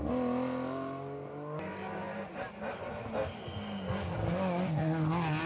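Two historic rally cars accelerate hard past, one after the other. First an air-cooled Porsche 911 flat-six revs as it goes by. About one and a half seconds in, a BMW E30 M3 four-cylinder takes over, its engine note rising as it approaches and passes.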